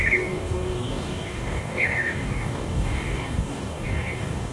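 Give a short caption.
Birds singing.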